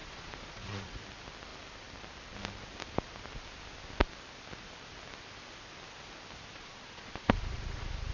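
Low-level hiss and crackle of a 1930s optical film soundtrack, broken by a few sharp clicks. A loud click near the end is followed by a steady low hum.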